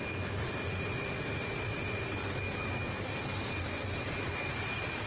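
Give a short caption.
Two-layer PE bubble film machine running.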